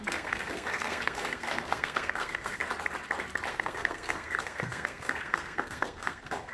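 Audience applauding: many hands clapping in a dense, irregular patter that closes a talk.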